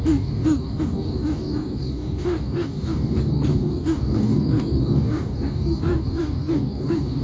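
Greater coucals calling: a long, even run of deep hooting notes, about three a second, over a steady high hum.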